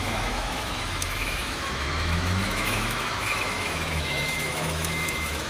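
Radio-controlled model truck running, with a low engine-like hum that shifts in pitch a few times.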